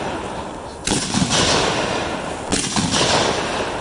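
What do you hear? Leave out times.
Raccoon Fireworks Peacock Spider 60-gram canister-shell cake firing its shots.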